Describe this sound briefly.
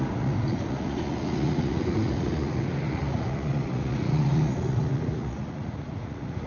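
Trucks and cars passing one after another on a road bend: engines running and tyres on the road, each swelling and fading as it goes by, several times.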